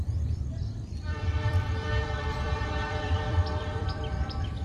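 Diesel locomotive horn sounding one long, steady chord from about a second in until near the end, over the low rumble of the train.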